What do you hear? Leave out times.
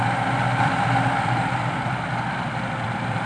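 Komatsu PC80 excavator's diesel engine running steadily under working load as it digs soil and swings to load a dump truck.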